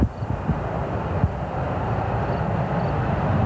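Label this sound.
jet aircraft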